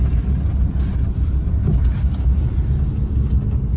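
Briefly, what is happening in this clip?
Steady low engine and road rumble heard from inside the cab of a vehicle driving along a highway.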